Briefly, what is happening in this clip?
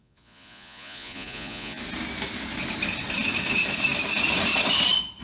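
DeWalt cordless drill boring a hole into a black metal chimney-pipe fitting.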